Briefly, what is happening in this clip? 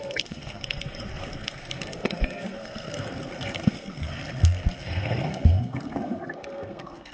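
Water gurgling and bubbling around a GoPro while snorkeling.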